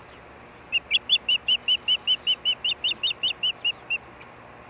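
Osprey calling: a run of about seventeen short, high whistled chirps at about five a second, starting about a second in and lasting some three seconds.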